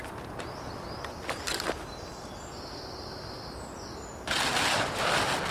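Lightweight ripstop nylon tent fabric rustling and flapping loudly as it is shaken out, starting about three-quarters of the way in. Before it come a few light clicks and a faint bird call.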